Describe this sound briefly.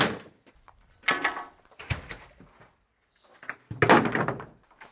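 A run of wooden knocks and scrapes as a pallet, a sheet of board and a saw guide rail are handled and set down.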